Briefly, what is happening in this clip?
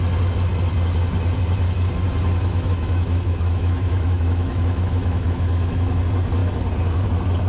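Hot rod engine idling with a steady, deep, low rumble that holds even throughout.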